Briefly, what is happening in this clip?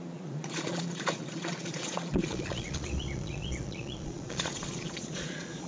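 Hooked bass thrashing and splashing in the shallows as it is landed by hand.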